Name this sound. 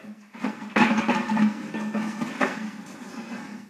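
puppy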